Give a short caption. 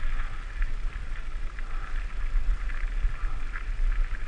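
Mountain bike ridden along a rocky dirt single track, heard from the rider's own bike: a steady low rumble of tyres and frame over the trail.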